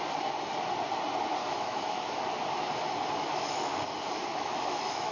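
Metro-Cammell electric multiple unit of the MTR Disneyland Resort Line heard from inside the car, running steadily through a tunnel with a loud, even rumble of wheels and running gear. A faint high squeal from the wheels comes in around the middle.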